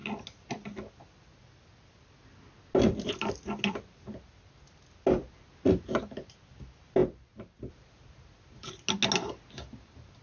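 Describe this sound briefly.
Two steel flat screwdrivers prying a press-fit pulley off a Nema 17 stepper motor shaft: irregular sharp metal clicks and knocks as the blades lever against the pulley and the motor's end face.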